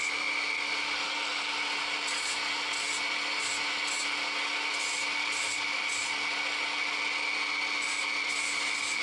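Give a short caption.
Small handheld rotary grinding tool running steadily with a high whine, its bit grinding against a small workpiece, the repaired handbrake button being ground down smooth, with a continuous rasp.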